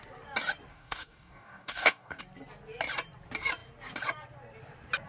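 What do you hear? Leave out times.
A flat metal spatula scraping and knocking against an iron kadai in a series of sharp, unevenly spaced strokes, about nine in all.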